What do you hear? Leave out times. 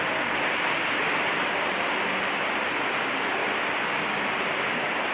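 Model freight trains rolling over the layout's track, a steady even hiss of wheels on rail.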